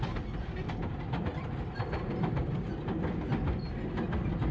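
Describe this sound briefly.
Loaded sugar cane wagons rolling past close by: a steady rumble of steel wheels on the rails, with constant rattling and clanking from the wagons.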